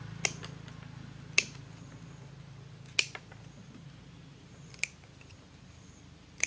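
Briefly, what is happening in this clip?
Wire cutters snipping the wire ties on a bamboo fish trap.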